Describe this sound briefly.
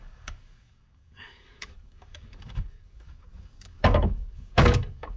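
Heavy thuds and knocks of a 120 Ah battery in its carry box being shoved into place behind a ute's rear seat.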